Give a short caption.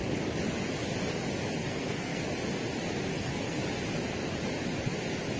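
The Bregalnica river in flood after heavy rain, its swollen water rushing past as a steady, even noise.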